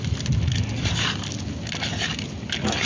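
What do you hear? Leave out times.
Crushed dry Wai Wai instant noodles mixed with shredded cabbage and herbs, tossed by hand in a metal bowl: an irregular dry crackling and rustling of the noodle pieces.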